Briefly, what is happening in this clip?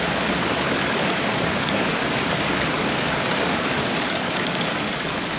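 Waterfall plunging into its rock pool, heard from right in the spray. First come scattered crackling splashes.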